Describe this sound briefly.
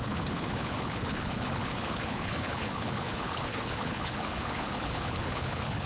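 Heavy rain pouring.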